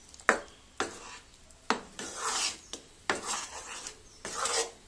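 Black spatula scraping and stirring thick gooseberry paste through jaggery syrup in a nonstick pan, in repeated scraping strokes about once a second. It is kept moving constantly so the halwa does not catch on the bottom.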